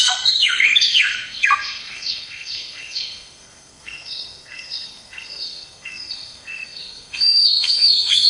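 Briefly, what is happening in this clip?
Golden whistler (samyong) singing in rapid bursts of varied chirps, trills and sharp whistled notes, with a few falling slurred whistles.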